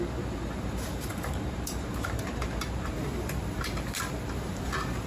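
Thick kitchen shears cutting through the shell of a cooked Alaskan king crab, giving irregular sharp clicks and snips, the sharpest about four seconds in, over a steady low hum.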